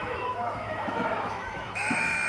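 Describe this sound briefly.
Gym crowd talking and calling out over one another.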